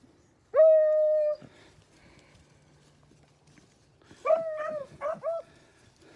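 Beagle hounds baying while trailing a rabbit by scent: one long drawn-out bawl about a second in, then a few shorter, choppier barks near the end.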